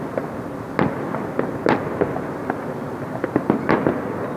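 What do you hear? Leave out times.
New Year fireworks and firecrackers going off in the distance: irregular sharp bangs and pops, some in quick clusters, over a continuous crackle from many bursts at once.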